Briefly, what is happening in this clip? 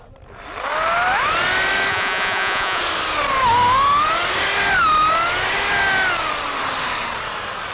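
Bosch GSB 16RE corded drill boring into a mango tree trunk with a 10 mm steel twist bit.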